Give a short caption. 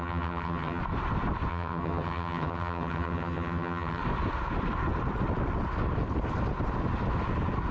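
Electric scooter ridden fast on a dirt path: wind buffeting the microphone and tyres rumbling on the dirt, over a steady high whine.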